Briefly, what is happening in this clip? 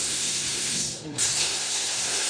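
CNC plasma cutter cutting a steel exhaust flange out of plate.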